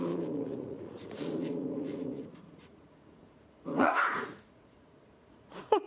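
Small dogs tugging over a toy: a steady low growl for a couple of seconds, then one bark, then a few short high yips near the end.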